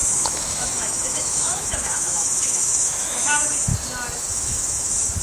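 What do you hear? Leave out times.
Steady high-pitched chorus of insects.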